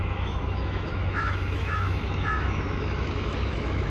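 Steady low outdoor background rumble, with three short faint beeping calls about half a second apart in the middle.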